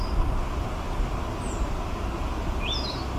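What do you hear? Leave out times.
Male narcissus flycatcher singing.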